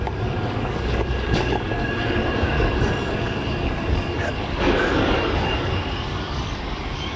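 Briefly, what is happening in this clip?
Manchester Metrolink M5000 tram running on its approach, its traction motors giving a whine of several tones that falls slowly in pitch over a rumble of wheels on rail.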